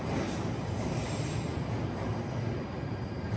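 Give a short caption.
London Underground Northern line 1995 Stock train running into the platform and braking to a stop.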